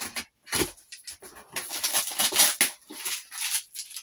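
A knife slitting the packing tape on a cardboard shipping box, then the cardboard flaps being pulled open: scraping and rustling in ragged bursts, loudest about halfway through.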